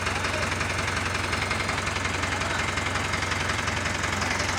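Diesel engine of an Indo Power pick-and-carry crane running steadily with a fast, even pulse while the crane holds a bundle of ductile iron pipes on its hook.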